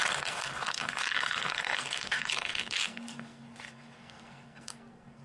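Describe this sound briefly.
Baking paper crinkling as baked red velvet sponge rounds are peeled off it.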